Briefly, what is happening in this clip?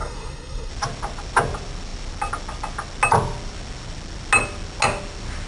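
A series of sharp metallic clicks and clacks as a disc brake pad fitted with anti-squeal shims and clips is handled and pushed into the caliper bracket.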